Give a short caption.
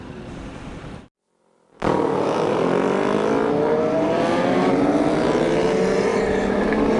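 Motorcycle engine heard from the rider's position.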